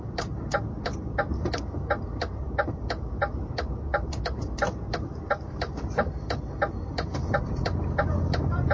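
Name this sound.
truck cab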